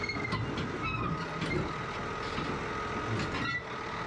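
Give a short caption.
Heavy loading machinery working, its engine running.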